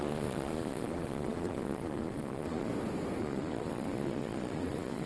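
Steady wash of ocean surf mixed with wind buffeting an action camera's microphone, an even low noise with no distinct strikes.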